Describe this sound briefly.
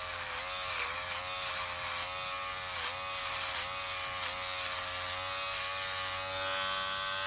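Electric shaver buzzing, its pitch wavering and dipping over and over.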